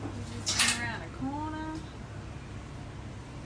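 Steady low rumble inside a moving cable car gondola, with a click just after the start. A voice gives a short exclamation about half a second in, then a brief pitched call.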